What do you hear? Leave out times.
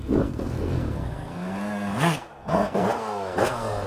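Yamaha WR250F four-stroke enduro engine, heard from the bike itself.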